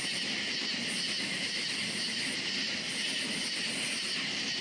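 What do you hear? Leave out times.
Crickets chirping in a dense, steady, fast-pulsing chorus.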